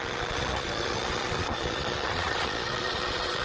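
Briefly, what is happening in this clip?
Freshly rebuilt Gilera Runner scooter engine running at a steady pace on the road.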